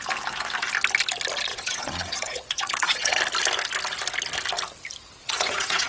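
Starchy water trickling and splashing from a wrung cloth bag of pounded cây đao pulp into a metal basin of liquid, as the starch is squeezed out. The trickle dies away briefly about four and a half seconds in, then resumes.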